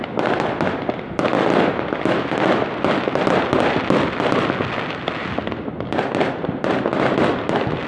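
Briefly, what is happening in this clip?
Many fireworks and firecrackers going off at once: a dense, continuous crackle of overlapping bangs and pops that starts suddenly.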